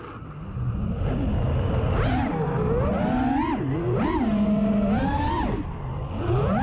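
Brushless motors and propellers of an FPV freestyle quadcopter (Supafly Flipmode frame, T-Motor F60 Pro II 2500kv motors) whining as the throttle is worked. The pitch drops sharply at the start as the throttle is cut, then swoops up and down in several quick surges with one held high stretch, the sound of punches, flips and rolls.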